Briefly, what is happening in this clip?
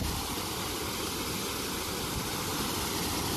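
Water gushing through the open sluices of a canal lock gate and spilling into the lock chamber as it fills: a steady rush of falling water.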